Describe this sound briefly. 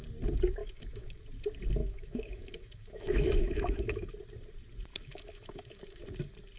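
A plastic bag of shells being handled, with sharp clicks and rustling.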